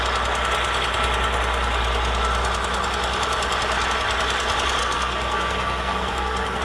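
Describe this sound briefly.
Small crawler bulldozer's diesel engine running steadily under load as the blade pushes wet soil.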